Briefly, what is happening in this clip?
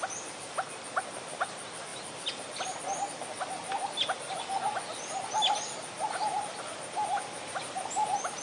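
Flowing stream under a dense mixed chorus of dry-season West African woodland birds.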